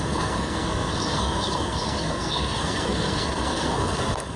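Steady wind noise on the microphone over moving river water, with faint high chirps scattered through it. About four seconds in comes one sharp click with a brief ring.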